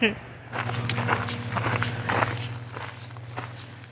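Footsteps on gravel with some rustling, over a steady low hum that cuts off near the end.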